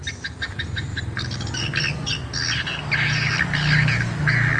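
Swiftlet chirps and twitters: the swiftlet house's call-sound lure playing from its rooftop speaker, mixed with calls of swiftlets circling the building. Quick clicky chirps at first, then a denser run of repeated chirping calls from about three seconds in over a low hum.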